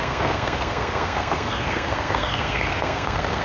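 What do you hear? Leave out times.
Steady rain falling.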